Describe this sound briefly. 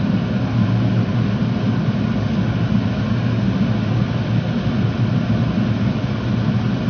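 A steady low motor hum running without change, with no sizzling or scraping standing out above it.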